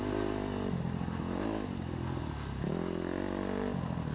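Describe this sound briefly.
Dirt bike engine running hard over rough ground, its revs rising and falling repeatedly as the throttle is worked, with a sudden drop in pitch several times.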